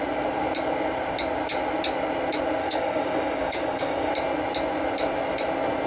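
Bench power supply's adjustment knob clicking, a dozen single clicks at uneven spacing, roughly two a second, as the current is run up slowly through three electric matches in series. Under the clicks is the supply's steady cooling-fan hum.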